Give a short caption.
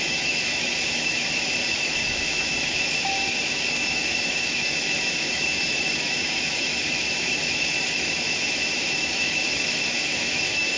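Bell 429 helicopter's twin turboshaft engines running with a steady high whine over constant rotor and airflow noise.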